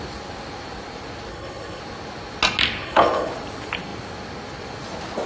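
Snooker cue striking the cue ball, then about half a second later a louder, sharp click as the cue ball hits the brown, followed by a faint tap a moment after; the brown is potted.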